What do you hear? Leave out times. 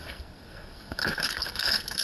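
Foil Yu-Gi-Oh! booster pack wrappers crinkling and tearing open as they are handled.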